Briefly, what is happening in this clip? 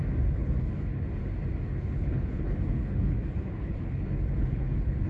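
Steady road noise heard from inside a moving car: a low, even rumble of tyres on asphalt and engine hum as the car drives along the highway.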